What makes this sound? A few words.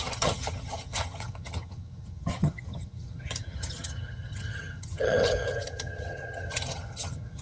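plastic sleeve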